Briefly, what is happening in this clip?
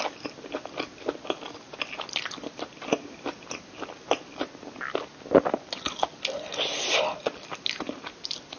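A person eating close to the microphone: chewing and biting on rice cakes and fish cake in a thick spicy cream sauce.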